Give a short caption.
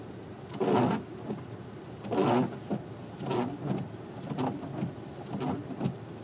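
Michelin windshield wiper blades sweeping across wet glass, each stroke making a loud noise.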